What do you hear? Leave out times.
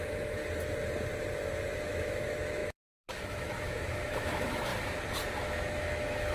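A machine running steadily: a constant engine-like drone with a steady hum that sits over a rushing noise.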